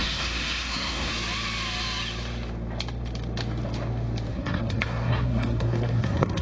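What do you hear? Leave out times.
Mini hydraulic excavator fitted with a tracksaw thinning head: the engine runs at a steady hum for most of the time. After a brief dropout.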